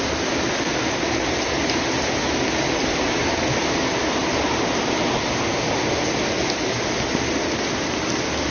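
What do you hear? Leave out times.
Heavy rain pouring down and splashing on a concrete step and floor: a loud, steady, dense hiss.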